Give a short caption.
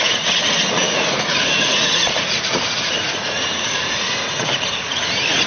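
Radio-controlled monster trucks racing on concrete: motors and gears whining, rising and falling in pitch as the drivers work the throttle, over tyre noise, with a few sharp knocks as the trucks hit and land off the ramps.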